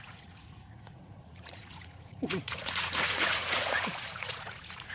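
Shallow floodwater splashing hard for about two seconds, starting a little over two seconds in, as a fish is lunged at and grabbed by hand.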